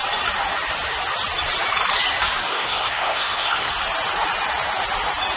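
Steady high-pitched chorus of insects in forest, with an even hiss underneath and no breaks.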